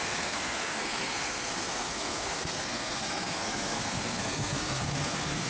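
Steady rush of a swollen, muddy river in flood.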